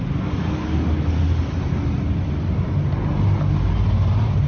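Traffic on a busy city street: passing vehicles and a nearby engine running, its low hum growing louder about one and a half seconds in.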